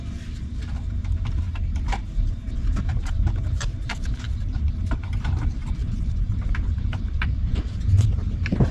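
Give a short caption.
Small steel valve-train parts clicking and clinking as they are handled and fitted into a Detroit 2-53 cast-iron cylinder head, in scattered light taps, over a low steady hum.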